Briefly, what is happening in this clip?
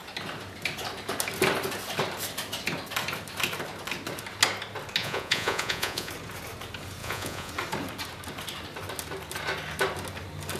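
Hands fitting an electric motor and its wires into the nose of a foam RC plane: irregular clicks, taps and scrapes of plastic and foam throughout, over a faint low hum.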